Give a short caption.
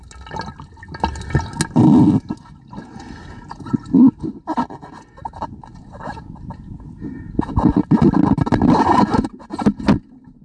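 Water noise picked up by a camera underwater: a muffled low rumble with soft pulses.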